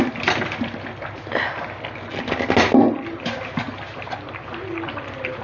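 Pieces of cassava being tipped into a metal cooking pot, with several clatters and knocks against the pot and a wet, sloppy sound. The loudest clatter comes about two and a half seconds in.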